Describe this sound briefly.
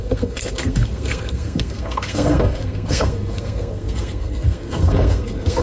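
Steady low rumble inside a train carriage, with a few dull thumps and knocks from someone walking down the aisle while carrying the recording phone.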